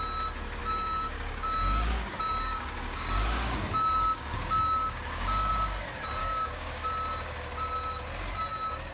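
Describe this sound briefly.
Side-loader garbage truck's diesel engine running, with steady whining tones from the bin-lifting hydraulics.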